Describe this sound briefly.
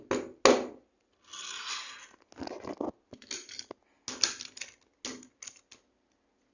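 Plastic toy train cars handled on plastic sectional track: a run of sharp clicks, knocks and short scrapes.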